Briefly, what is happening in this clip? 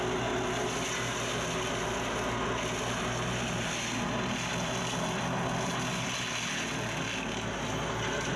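Mini excavator's diesel engine running under load while its hydraulically driven Kusakarugon flail mower head spins and shreds tangled vines, bamboo and brush, a steady mechanical drone.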